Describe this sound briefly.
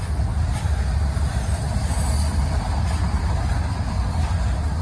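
A freight train's covered hoppers and tank cars rolling past on the rails: a steady, heavy rumble, strongest in the deep bass, that does not let up.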